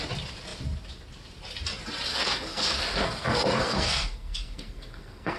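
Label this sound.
plastic bag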